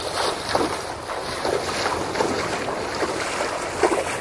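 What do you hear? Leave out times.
Water splashing and lapping.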